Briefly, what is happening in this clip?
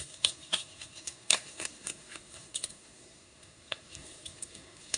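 Heavy kitchen knife slicing a sea bass fillet away from the rib bones and spine: faint, irregular clicks and scrapes as the blade passes over the bones.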